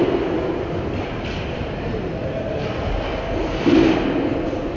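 A steady rumbling din of an ice rink during play, with louder swells at the start and about three and a half seconds in.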